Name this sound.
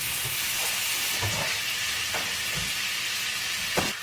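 frying butter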